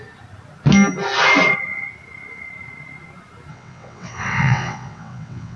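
A sharp strike about half a second in, followed by a single bell-like ding that rings out on one high tone for about two seconds. A short, softer noise comes near the end.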